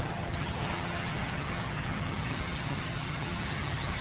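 Steady low rumble of the rollback tow truck's engine running, with small birds chirping high above it.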